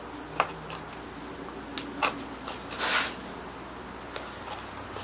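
Corner of a very small carving chisel working out slivers of yellow cedar: a few sharp clicks and ticks of the steel against the wood, with a short scraping cut about two and a half seconds in. A steady high-pitched drone runs underneath.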